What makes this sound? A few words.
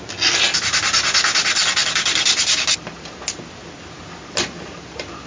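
sanding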